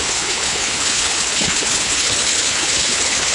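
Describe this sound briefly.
Steady rushing of flowing water from a river or waterfall out of sight, with a few faint soft thumps.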